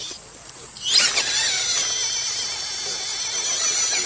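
Electric motor and gear drivetrain of a scale RC rock crawler whining under throttle as it climbs over rocks. A short rising whine at the start, then about a second in a loud, steady, high whine that holds for over three seconds and cuts off near the end.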